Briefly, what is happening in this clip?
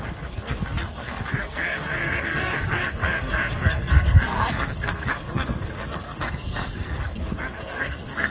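A large flock of domestic ducks quacking as they swim across a pond.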